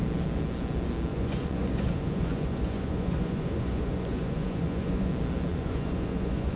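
Graphite pencil scratching across drawing paper in short strokes, darkening and shading lines, over a steady low hum.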